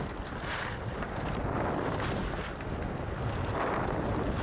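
Wind buffeting the microphone on a boat at sea, a steady low rumble under a rushing hiss that swells louder twice, about two seconds apart.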